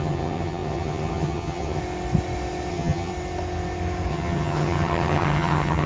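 A few light clicks as a thin metal pry tool works at an Acer Aspire E1-431 laptop keyboard, over a steady background hum. A broad rumble swells from about four seconds in and eases off near the end.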